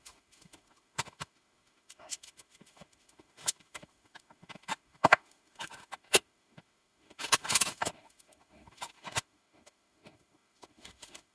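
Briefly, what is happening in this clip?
Small metal parts being handled: a screwdriver turning screws and a sheet-metal cassette-deck motor bracket being worked loose, giving scattered clicks, taps and short scrapes.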